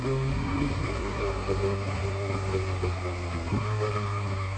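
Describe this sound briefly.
Motorcycle engine running under way, with wind and road noise.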